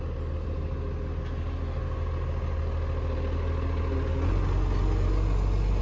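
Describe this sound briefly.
Dennis side-loader garbage truck's diesel engine idling and running up close.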